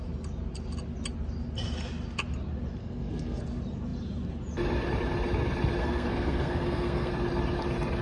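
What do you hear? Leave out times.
Steady low mechanical rumble like an engine running, with scattered light metallic clicks of gearbox parts being handled.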